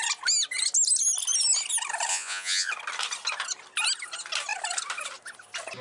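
A group of young people squealing and shrieking, many short high-pitched cries overlapping one another in excitement.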